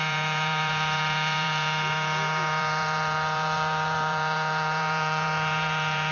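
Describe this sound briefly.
Radio-controlled scale Huey model helicopter's engine and rotor running steadily at a constant pitch while it hovers.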